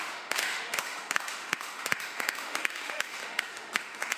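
Wrestling crowd applauding, with sharp hand claps close by, a few a second, over a general hubbub of clapping and voices.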